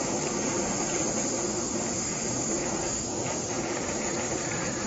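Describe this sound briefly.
Mini torch running with a steady hiss as its flame scorches the wood.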